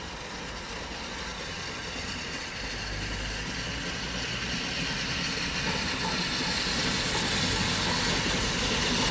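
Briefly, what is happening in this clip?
Steam train approaching, growing steadily louder as it nears.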